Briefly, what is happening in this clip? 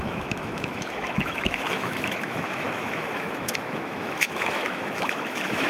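Sneakers sloshing and splashing through shallow seawater over rock, with a continuous wash of water that swells and falls throughout.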